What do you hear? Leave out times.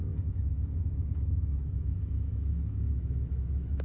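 Off-road buggy engine running steadily under load as it climbs a sand hill.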